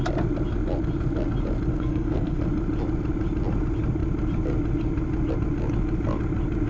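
Boat motor idling with a steady, even hum and no change in speed.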